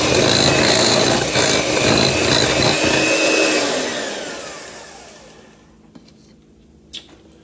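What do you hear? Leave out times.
Electric hand mixer running steadily with a motor whine, beating butter into sugar and flour for a crumb topping.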